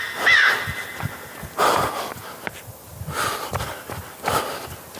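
A bird caws twice at the start. Then a runner's heavy, gasping breathing and the thud of running footsteps on asphalt, about three to four steps a second.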